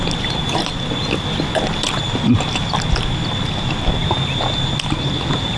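Eating noises: sporadic small clicks, taps and smacks from someone eating meatball soup with chicken feet, over a faint steady hum with a thin high whine.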